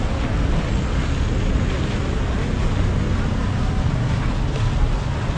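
Steady city street noise, mostly a low traffic rumble, with no distinct events standing out.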